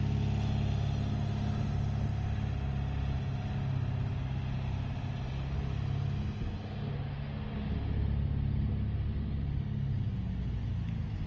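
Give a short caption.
A 1973 VW Westfalia Campmobile's air-cooled flat-four engine running as the van drives around.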